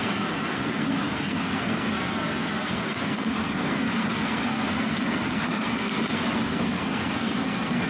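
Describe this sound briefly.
Steam-hauled passenger train rolling past: the ČSD class 498.1 'Albatros' steam locomotive and its coaches, wheels clicking over the rail joints.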